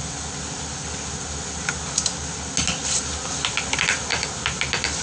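Keystrokes on a computer keyboard: a few scattered clicks about two seconds in, then quicker, more frequent typing through the rest.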